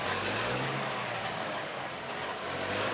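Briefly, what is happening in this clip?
Csepel D-566 6x6 truck's diesel engine working off-road.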